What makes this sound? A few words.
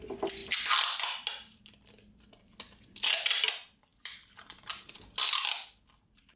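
scroll saw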